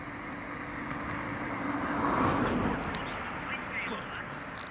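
Outdoor background noise with a vehicle passing: a broad rush that swells to a peak about two seconds in and fades away.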